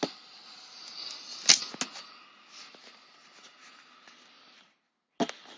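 Several sharp knocks and clicks of the recording camera being handled, loudest about two seconds in and again near the end, over the faint steady whine and hiss of an electric garden leaf vacuum running. The hiss cuts off abruptly about five seconds in.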